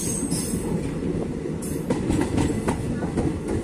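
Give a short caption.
Passenger train coaches running along the track as heard from an open doorway, gathering speed after departure: a steady rumble of wheels on rail with irregular clicks over rail joints.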